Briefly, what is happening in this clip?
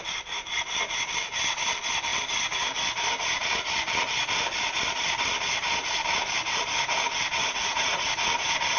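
Hand tile saw with a round rod blade sawing through a clamped tile, cutting a curve.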